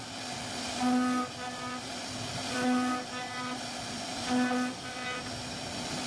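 CNC router spindle carving wood: a steady-pitched whine over a constant cutting noise, swelling in a regular rhythm about once every second and a half or so.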